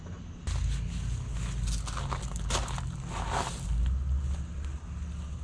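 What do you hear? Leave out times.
Potting soil pouring from a plastic bag into a concrete urn planter.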